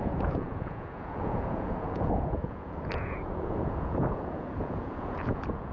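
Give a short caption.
Hurricane eyewall wind blowing hard in gusts and buffeting the microphone, with rain. A few sharp clicks sound through it.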